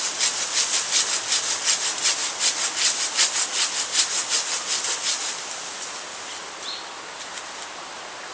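Handsaw cutting through a tree branch in quick, even strokes, about four a second, which stop a little over halfway through.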